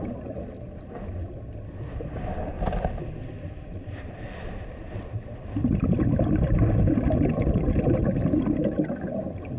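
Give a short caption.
Scuba diver's regulator exhaust.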